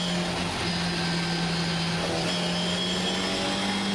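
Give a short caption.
MGA sports car's four-cylinder engine at racing pace, heard from inside the open cockpit. It revs rising through the gears.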